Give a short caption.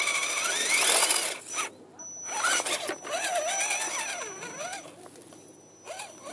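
Electric motor and gear drivetrain of a radio-controlled scale rock crawler whining under throttle as it climbs over tree roots.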